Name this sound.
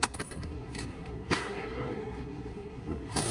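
impact wrench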